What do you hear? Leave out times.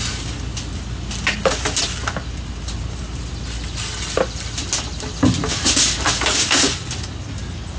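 Barbecue rub shaken from a shaker bottle onto a pork shoulder: several short bursts of rattling and shaking.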